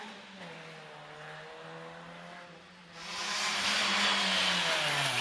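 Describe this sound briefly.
Rally car engines at high revs. One car runs through its gears as it drives off.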